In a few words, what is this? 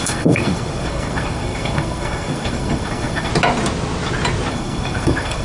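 hand tools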